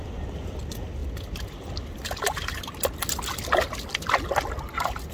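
Sea water lapping and trickling among shoreline rocks over a low rumble of wind on the microphone. From about halfway there is a run of small splashes and clicks.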